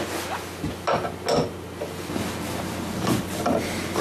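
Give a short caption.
Four-jaw chuck of a CNC rotary indexer being tightened onto a square wooden blank with a T-handle chuck key.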